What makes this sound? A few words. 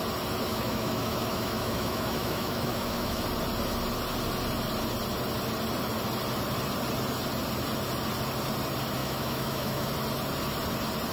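jet engine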